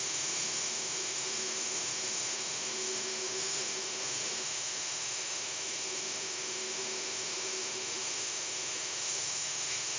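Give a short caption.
High-speed milling spindle running steadily with a steady whine over a loud hiss, its cutter routing through the composite skin of a glider fuselage.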